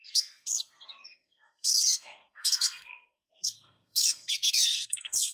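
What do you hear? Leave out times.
Olive-backed sunbird (sogon) calling.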